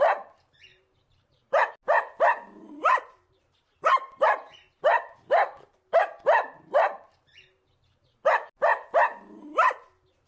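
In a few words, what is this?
dog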